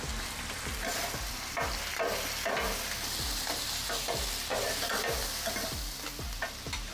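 Sliced steak and onions sizzling on a flat-top griddle, with metal spatulas scraping and clinking against the plate as the mix is turned, in a string of sharp strokes over a steady frying hiss.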